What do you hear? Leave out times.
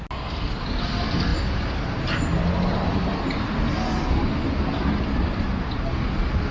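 Road traffic and a streetcar running on street-level tram tracks.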